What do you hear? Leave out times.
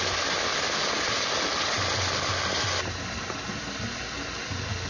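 Yam slices frying in hot oil.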